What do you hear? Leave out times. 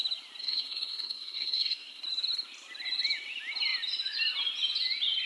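Dusk ambience: an insect, likely a cricket, chirping in a steady, evenly spaced rhythm, with several songbirds singing short chirps and trills over it.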